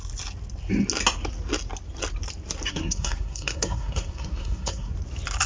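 Close-up biting and chewing of crispy fried frog: a sharp crunch at the start, then irregular crunches and chewing throughout.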